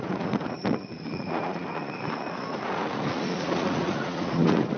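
Coney Island Cyclone wooden roller coaster train rattling and rumbling over its track at speed, heard from on board. A sharp knock comes about half a second in, followed by a thin high squeal for about two seconds.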